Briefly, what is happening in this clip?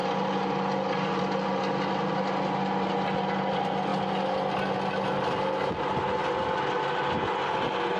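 Stainless-steel hammer mill (Fitz mill) running while it grinds dried herb leaves: a steady motor hum with scattered knocks from the material.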